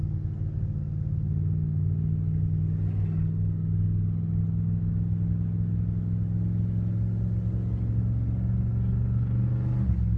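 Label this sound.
truck engine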